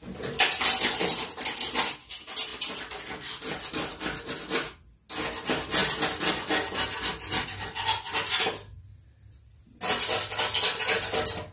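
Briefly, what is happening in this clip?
Rust and loose paint being rubbed and scraped off a steel mower deck by hand around a spindle: quick rasping strokes with a few short pauses.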